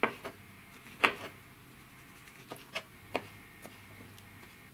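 Kitchen knife chopping figs on a plastic cutting board: a series of sharp, irregular knocks as the blade strikes the board, about eight in all, the loudest about a second in.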